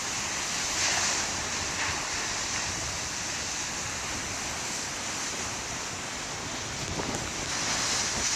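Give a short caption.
Heavy storm surf breaking and washing white over rocks, with wind buffeting the microphone.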